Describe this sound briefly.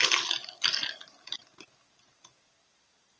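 Drinking from a 40-ounce glass bottle of malt liquor.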